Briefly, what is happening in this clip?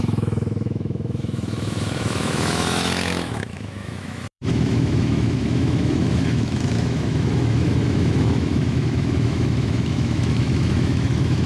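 Motorcycle engines riding past, their pitch rising and falling as each bike goes by.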